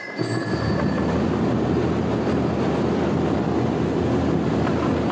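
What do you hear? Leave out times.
A drum and lyre corps: a few bell lyre notes ring.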